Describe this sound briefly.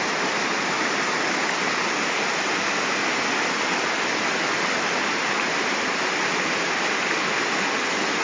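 Steady rush of a white-water stream cascading over rocks.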